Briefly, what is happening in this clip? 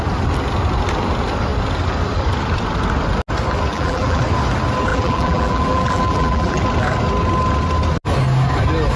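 Wind buffeting a phone microphone in low rumbling gusts over steady outdoor background noise.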